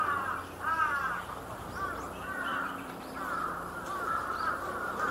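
Crows cawing over and over, a long run of short harsh caws coming a couple of times a second, with a few faint higher bird chirps among them.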